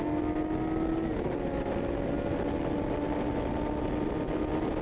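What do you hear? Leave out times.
Yamaha FZ1's inline-four engine under way, with wind rushing over the microphone.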